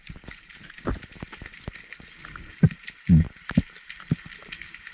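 Underwater sound picked up through a camera housing: a steady crackle of many fine clicks, with several dull low thumps, the loudest two a little past the middle.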